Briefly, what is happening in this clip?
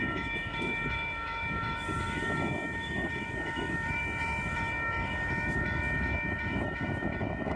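WES commuter diesel railcars running through the station with a steady low rumble and some wheel clatter. Over it, a level-crossing bell rings steadily throughout, heard as several high tones held together.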